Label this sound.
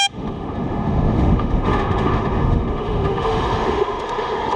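air horn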